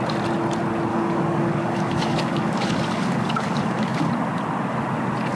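Steady rushing of the river, with light splashes now and then as a hooked shad thrashes at the surface in the shallows. A faint low hum stops about halfway through.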